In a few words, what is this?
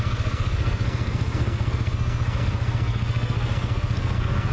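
motorcycle engine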